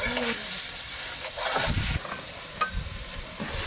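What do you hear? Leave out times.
Food frying in hot oil in a cooking pot.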